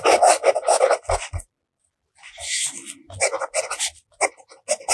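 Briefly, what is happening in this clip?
Fountain pen nib scratching across reporter's notebook paper in short, irregular strokes, with brief pauses, as cursive handwriting is written.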